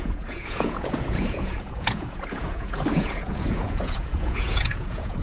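Wind buffeting the microphone over water lapping against a small boat's hull, a steady low rumble with a few sharp clicks.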